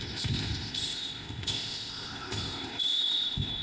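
Basketball bouncing on a gym's hardwood floor a few times, with short sneaker squeaks, the knocks echoing in the hall. About three seconds in, a referee's whistle blows one steady high blast for about a second, the loudest sound here.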